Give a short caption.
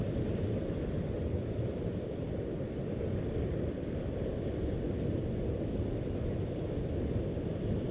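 Wind buffeting an action camera's microphone over the wash of surf, a steady low rumble without breaks.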